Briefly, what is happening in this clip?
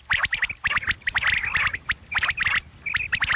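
Rain quail (batair) calls from a lure recording: loud, rapid runs of repeated sharp notes.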